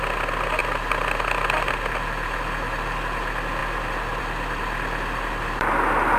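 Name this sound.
ATV engine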